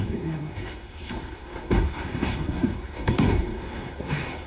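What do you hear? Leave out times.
Jiu-jitsu grapplers in gis scuffling and falling on foam tatami mats: three sharp thuds of bodies hitting the mat.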